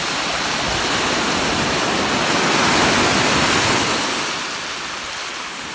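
Ocean surf breaking and washing up the beach, a rushing noise that swells to a peak about two and a half seconds in and then fades away.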